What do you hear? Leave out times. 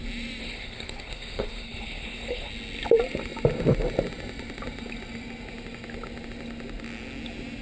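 Muffled underwater water noise, with sloshing and gurgling around a submerged action-camera housing and scattered knocks.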